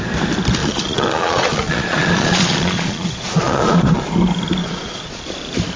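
Black bear, just hit by a bowhunter's broadhead arrow, growling and bawling in rough bursts, about a second in and again a few seconds later: the calls of a mortally hit bear.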